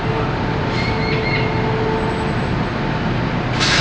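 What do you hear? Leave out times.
Steady rumble of street traffic and idling fire trucks.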